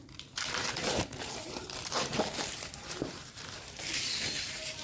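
Thin plastic packaging crinkling and rustling as it is crumpled and pulled away by hand, a dense irregular crackle with a louder burst near the end.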